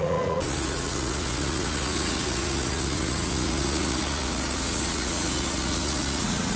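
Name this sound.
engine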